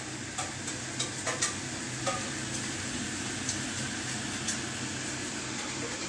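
Mixed vegetables and prawns sizzling in a stainless steel wok over the steady hum of a kitchen extractor fan, with scattered crackles and ticks.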